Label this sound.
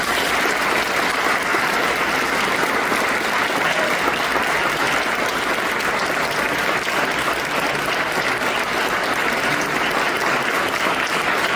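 applause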